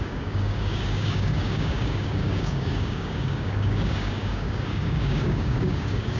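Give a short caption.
Ocean surf washing in and out in slow swells, with wind, over a low steady hum.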